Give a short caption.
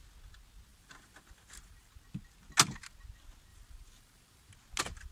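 Chicken wire being fastened to wooden framing with a staple gun.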